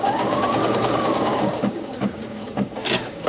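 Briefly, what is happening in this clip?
Sewing machine stitching a quarter-inch seam.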